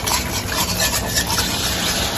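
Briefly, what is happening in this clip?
Wire whisk scraping fast and steadily against a cast iron skillet, stirring water into clumpy, thickening pan gravy.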